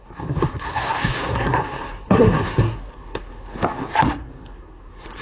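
A cardboard shipping box being handled and a plastic-wrapped case slid out of it onto a wooden workbench: rustling and scraping of cardboard and plastic film, a heavy thump about two seconds in, then two sharp knocks.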